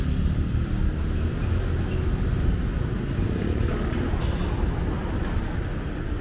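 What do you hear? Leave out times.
Street traffic: cars and motorbikes running along a town road, a steady engine rumble.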